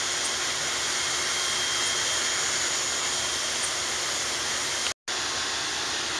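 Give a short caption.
Steady, loud mechanical roar of fire apparatus engines and pumps running at a fire scene, with a faint steady hum.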